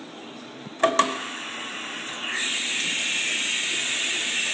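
Pneumatics of a DMS 5-axis CNC machining center at its tool changer: two sharp clacks about a second in, then a steady hiss of compressed air starting about halfway through.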